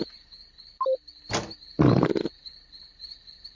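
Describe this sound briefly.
A steady, pulsing high-pitched insect trill runs throughout, with short lower animal calls between.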